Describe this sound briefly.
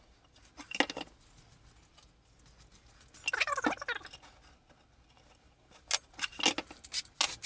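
Metal hardware and tools being handled on a wooden panel.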